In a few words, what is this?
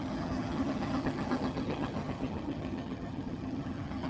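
freight train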